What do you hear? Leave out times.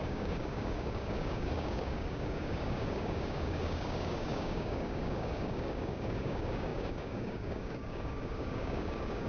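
Motorcycle riding at road speed, its engine running steadily under heavy wind rushing over the microphone.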